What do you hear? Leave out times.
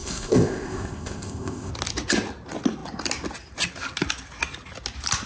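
Small cardboard box being opened by hand: an irregular run of sharp clicks, scrapes and crackles as the flaps are pried apart and the cardboard tears.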